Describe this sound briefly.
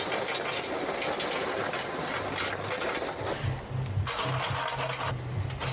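Handheld gas torch firing its flame onto charcoal in a kettle grill to light it: a loud, steady rushing hiss.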